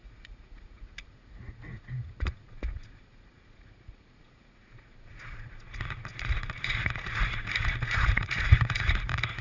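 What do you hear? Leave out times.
Skis scraping and chattering over mogul snow, with wind rush, heard through a GoPro in its housing. A few knocks come first while the skier stands still.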